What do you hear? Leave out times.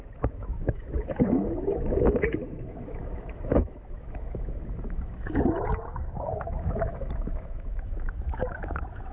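Sea water sloshing and bubbling around a GoPro held under the surface in the swell. It sounds muffled and dull, with scattered knocks.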